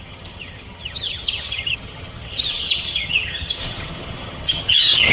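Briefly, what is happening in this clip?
Outdoor ambience of birds chirping over a steady background hiss.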